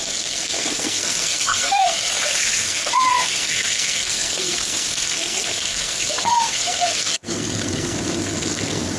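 Rohu fish pieces frying in hot mustard oil in a steel kadai: a steady sizzle, with a few short high chirps and a brief drop-out about seven and a half seconds in.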